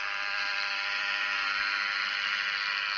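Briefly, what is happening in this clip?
Woodworking machinery running with a steady high whine over a hiss.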